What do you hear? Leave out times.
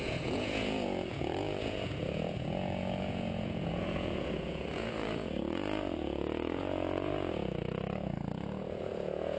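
Dirt bike engines revving hard as riders climb a steep rocky hill, the engine pitch rising and falling over and over as the throttle is worked.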